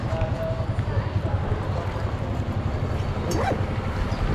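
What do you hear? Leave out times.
Steady low rumble of outdoor background noise on a handheld microphone.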